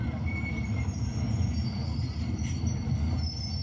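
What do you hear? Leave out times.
HO scale model diesel locomotives running along the track: a steady low rumble of their motors and wheels on the rails.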